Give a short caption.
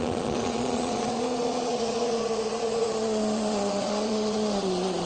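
Turbocharged diesel pulling truck at full throttle dragging a weight-transfer sled, its engine note slowly sinking as the load builds.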